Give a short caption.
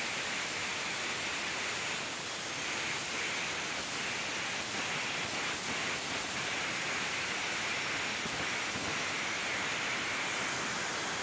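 The three jet engines of the Shockwave jet semi truck running at high power, a loud, steady rushing noise with no let-up.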